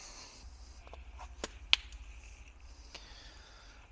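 A tablet being handled and its touchscreen tapped: a few light, separate clicks, the sharpest about two seconds in, over a low steady hum.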